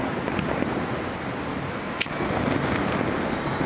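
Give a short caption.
Fireworks going off over the steady, dense noise of a large crowd, with a few sharp cracks standing out.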